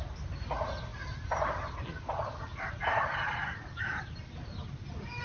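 A series of about six short raspy animal calls, roughly one every three quarters of a second, the longest a little after two and a half seconds in. Near the end a drawn-out pitched call begins.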